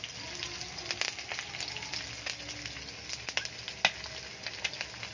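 Pork frying in hot oil and rendered fat in a pan: a steady sizzle with irregular sharp pops and crackles of spattering fat, the loudest pop about four seconds in.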